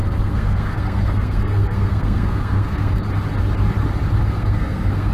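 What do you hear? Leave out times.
Steady low mechanical hum of laboratory machinery, an even drone centred low in pitch, with no change through the stretch.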